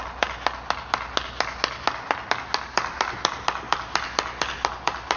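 One person clapping their hands at a steady, even pace, about four claps a second.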